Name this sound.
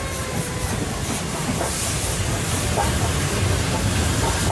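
steam locomotive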